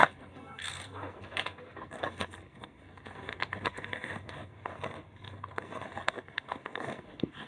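Plastic parts bag crinkling and crackling as it is squeezed and handled in the fingers, a dense run of irregular crackles.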